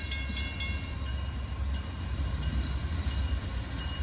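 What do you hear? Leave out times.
Amtrak GE P42DC locomotive's air horn played as a horn show over the low rumble of the approaching diesel.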